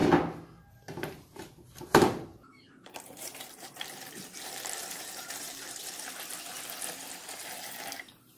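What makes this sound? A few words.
pouring liquid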